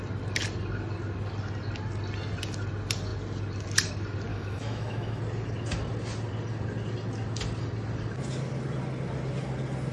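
Wet squishing and sharp little clicks of hands working a raw fish fillet in an oily marinade, then pressing it into a tray of seeds to coat it. A steady low hum runs under it and steps up in pitch twice.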